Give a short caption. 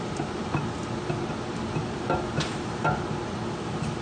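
Light metallic clicks and taps as a camshaft is slid by hand into an engine block, its lobes and journals knocking against the cam bearings. The clicks are scattered and irregular.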